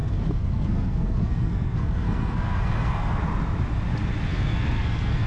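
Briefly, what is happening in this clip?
Wind rumbling steadily on the microphone of a camera on a moving bicycle, with road traffic in the background.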